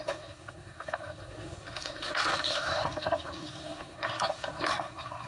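Leaves and twigs of a rambutan tree rustling and crackling as a bamboo picking pole is worked among the branches to twist off fruit: a series of short rustles and snaps starting about two seconds in.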